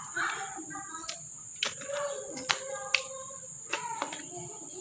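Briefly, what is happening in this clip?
Metal and plastic parts of a motorised sprayer's water pump clicking and knocking against each other as they are handled and fitted back together, a dozen or so sharp clicks at irregular intervals.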